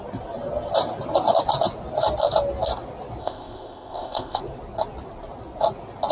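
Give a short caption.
Megaminx puzzle being turned by hand: irregular runs of sharp plastic clicks as its faces are twisted, with short pauses between runs.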